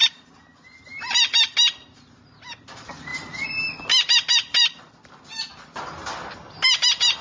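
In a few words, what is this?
parakeet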